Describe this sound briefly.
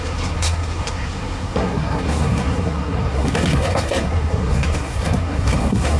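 Kittens playing in and around a cardboard box on a tiled floor.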